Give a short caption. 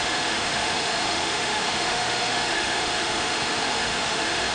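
Steady background hiss and hum with a few faint steady tones, the constant noise floor of the recording.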